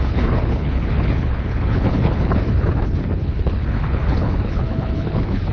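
Wind buffeting the microphone while riding a Onewheel at speed, with a steady low rumble and scattered short knocks.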